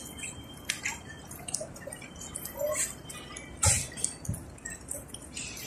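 Ambience of a large flock of feral pigeons on a paved square: faint, scattered clicks and flutters, with a dull thump about four seconds in.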